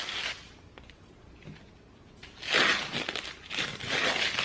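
Paper wrapping rustling and crinkling as it is peeled off a glass by hand: a short burst at the start, then two longer bursts in the second half.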